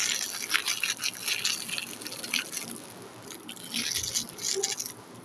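Thin clear plastic wrapper crinkling and crackling in irregular bursts as fingers work a small toy packet open; the crinkling stops near the end.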